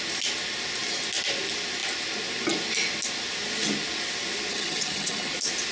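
Hands tapping and clapping against each other and the body while signing: a scattering of short sharp clicks and a couple of softer thuds over a steady room hum.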